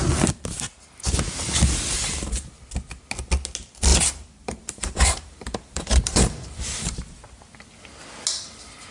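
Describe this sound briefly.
A large cardboard shipping box being opened and handled: irregular scraping, tearing and rustling of cardboard and packing tape.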